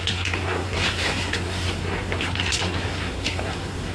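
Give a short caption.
Close-miked eating sounds: wet chewing with small irregular mouth clicks and smacks, over a steady low hum.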